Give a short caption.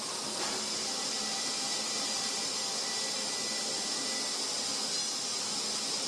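Automatic circular sawing machine running with a steady, high-pitched hiss.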